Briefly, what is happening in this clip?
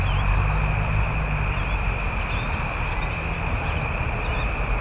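Outdoor ambience: wind rumbling on the microphone, a constant thin high-pitched hum, and a few faint scattered bird chirps.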